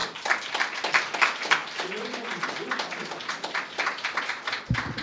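Audience applauding, a dense patter of many hands clapping, with a faint voice partway through and a low thump near the end.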